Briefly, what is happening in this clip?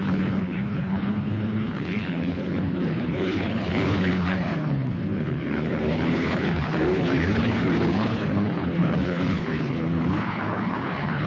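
Motocross dirt bike engines revving hard as several riders race past on the track. The pitch climbs and drops again and again as they accelerate, shift and back off for the jumps and turns.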